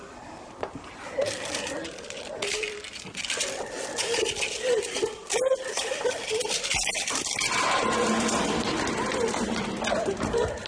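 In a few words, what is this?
breathing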